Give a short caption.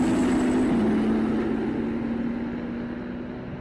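Škoda Fabia rally car's engine at high revs, accelerating hard with several quick pitch steps as it changes gear.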